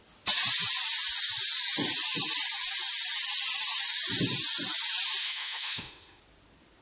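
Compressed-air spray gun hissing as it sprays activator over hydrographic printing film floating on water. The spray starts suddenly about half a second in and cuts off at about six seconds.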